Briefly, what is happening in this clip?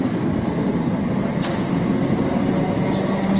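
Electric multiple unit pulling away from the platform at close range.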